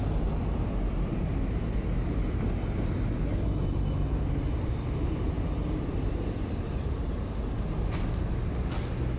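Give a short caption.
Street traffic noise.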